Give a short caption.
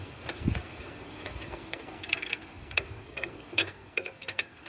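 Small wrench clicking and scraping on a 12 mm bolt as it is worked loose on a power weeder's gearbox case: irregular metal clicks.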